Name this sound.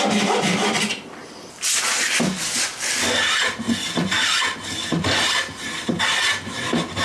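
hand saw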